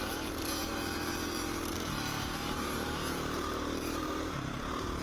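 Dirt bike engine running steadily under way, its revs rising and falling a little with the throttle.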